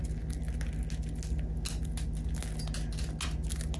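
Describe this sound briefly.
Budgerigars cracking and husking seeds with their beaks: a steady run of tiny, irregular clicks and crackles.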